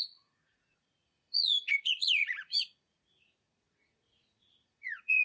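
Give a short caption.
Oriental magpie-robin (kacer) singing.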